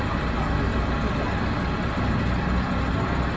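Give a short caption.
HOWO 8x4 wrecker truck's 336 hp diesel engine running steadily, driving the hydraulics while the wrecker's boom and underlift are worked from the side controls.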